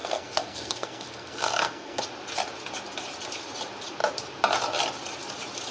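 Metal spoon stirring and beating thick moong dal batter in a stainless steel bowl, with the wet batter squelching and the spoon clicking and scraping against the sides of the bowl now and then.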